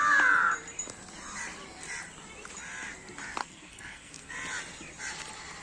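Crows cawing, one loud caw about a quarter-second in, then a run of fainter caws every half-second or so.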